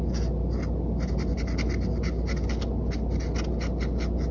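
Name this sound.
marker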